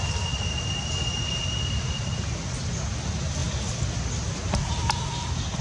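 Newborn long-tailed macaque crying with a thin, high, steady squeal lasting about two seconds, over a steady low rumble. Two sharp clicks come near the end.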